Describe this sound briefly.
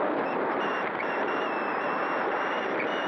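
Rushing airflow over the onboard camera's microphone on an XK A1200 RC glider in flight.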